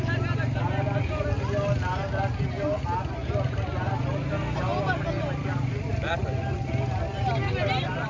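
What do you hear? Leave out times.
Several people talking in the background over a steady low rumble.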